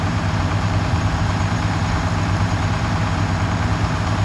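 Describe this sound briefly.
International 986 tractor's turbocharged six-cylinder diesel engine idling steadily.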